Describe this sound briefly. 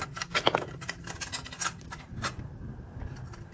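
Light metallic clicks, taps and scrapes of a screwdriver and small screws against a headlight's metal retaining frame as it is handled.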